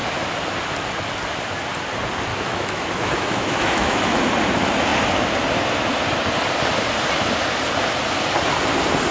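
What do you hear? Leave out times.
Ocean surf washing onto a sandy beach.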